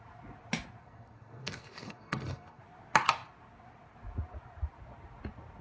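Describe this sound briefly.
Plastic screw-top lid being twisted and pulled off a plastic deli cup: a handful of sharp plastic clicks and snaps.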